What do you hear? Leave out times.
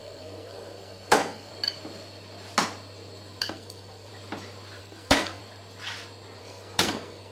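Hands squeezing and mixing sliced raw meat in a stainless steel bowl and a ceramic bowl.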